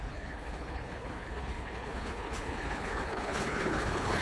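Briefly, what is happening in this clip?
A car driving past.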